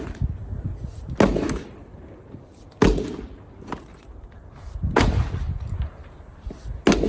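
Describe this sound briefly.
Axe splitting a row of firewood rounds.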